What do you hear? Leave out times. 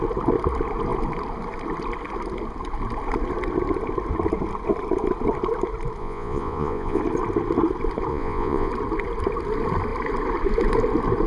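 Underwater sound over a shallow coral reef: a steady wash of water noise with many small scattered clicks.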